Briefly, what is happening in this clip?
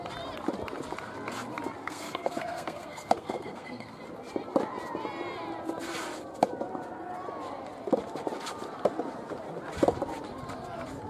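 Soft tennis rally.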